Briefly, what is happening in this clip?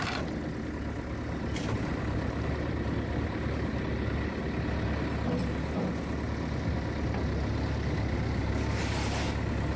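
JCB 3DX Xtra backhoe loader's diesel engine running steadily while the backhoe bucket digs into gravelly soil, with many short scrapes and clatters of stone.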